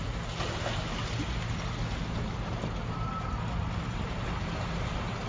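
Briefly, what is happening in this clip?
Wind rumbling on the microphone over a steady wash of calm sea against the concrete tetrapods of a breakwater.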